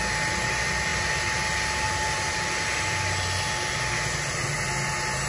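Xiaomi Mijia mini cordless handheld vacuum cleaner running steadily on its half-power setting: an even rush of motor and airflow with a faint steady whine.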